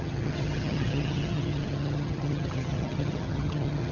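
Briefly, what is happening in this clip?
Steady low rumble of running vehicle engines.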